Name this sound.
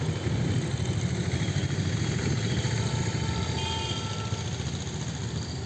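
engine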